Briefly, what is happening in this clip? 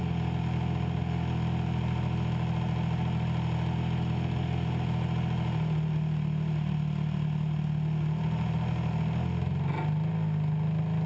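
Desert Aircraft DA-100 twin-cylinder two-stroke gasoline engine of a large RC float plane, heard close up beside its spinning propeller, running continuously. Its note shifts a few times as the throttle changes.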